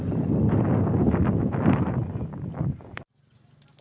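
Wind buffeting the microphone: a loud, uneven rumbling noise that cuts off suddenly a little after three seconds in.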